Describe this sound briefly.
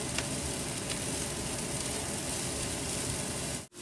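Fried rice with corn and diced vegetables sizzling in a nonstick wok as a spatula stirs and turns it, a steady frying hiss.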